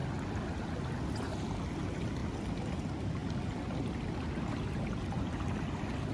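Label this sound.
river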